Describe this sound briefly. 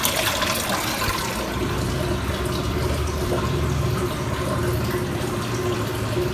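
Water running and splashing steadily into an aquarium tank.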